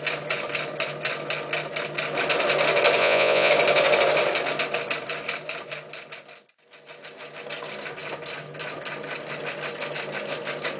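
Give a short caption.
Necchi Lydia 544 electric sewing machine stitching through thick denim, eight layers and jeans seams: a motor hum with rapid, even needle strokes.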